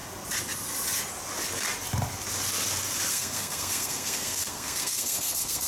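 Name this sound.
tissue rubbing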